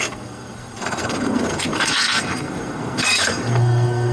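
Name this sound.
drill press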